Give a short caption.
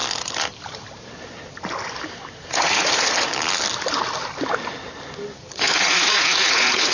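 Fishing reel cranked in four bursts with pauses between them, a fast run of ticks in each burst, as a heavy blue catfish is reeled in toward the bank.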